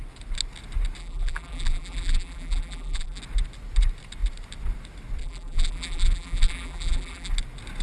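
A person's footsteps walking through tall grass at about two steps a second: dull low thuds at each step with a swish of grass, picked up by a body-worn action camera.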